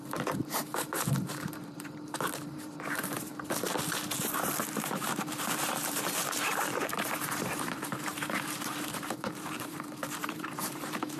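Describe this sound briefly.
A black plastic courier mailer being torn open and pulled off a cardboard box: crinkling and rustling plastic with repeated sharp ripping sounds.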